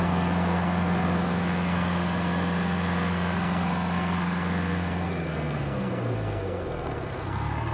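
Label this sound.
diesel engine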